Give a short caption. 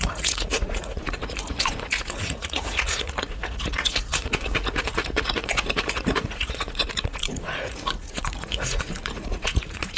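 Close-miked eating sounds at double speed: rapid wet chewing and mouth smacks as rice and chicken curry are eaten by hand, a dense run of small irregular clicks throughout.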